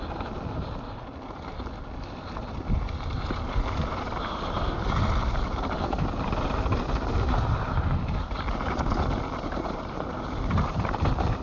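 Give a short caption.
Mountain bike riding fast down a dirt downhill trail: wind rushes over the microphone, with tyres rolling on the ground and a steady run of knocks and rattles from the bike over bumps.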